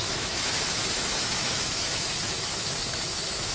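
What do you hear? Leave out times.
Battered chicken pieces frying in hot oil in a pot.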